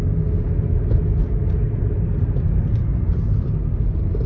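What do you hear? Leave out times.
A car being driven, heard from inside the cabin: a steady low rumble of engine and road noise.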